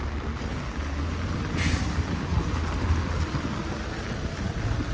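Steady hiss of heavy rain falling on an umbrella and wet paving, with a low rumble underneath. A brief, sharper hiss cuts in about one and a half seconds in.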